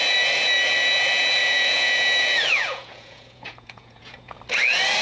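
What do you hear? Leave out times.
Drill spinning a tube roller inside a boiler tube end, rolling the tube out to seal it into the tube sheet.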